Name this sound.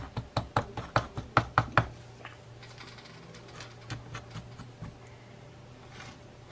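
fishing reel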